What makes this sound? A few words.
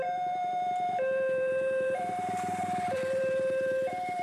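crossing alarm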